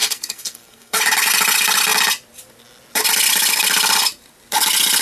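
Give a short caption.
A small hand saw cutting notches into the folded spine edge of a stack of paper signatures clamped in a vise.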